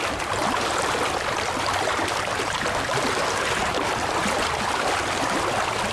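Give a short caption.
Small waves lapping and splashing against shoreline rocks: a steady wash of water full of little trickling splashes.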